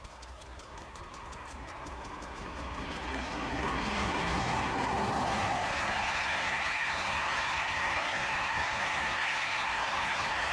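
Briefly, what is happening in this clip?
A long passenger train of coaches passing at speed, the rumble and hiss of wheels on the rails with a clickety-clack.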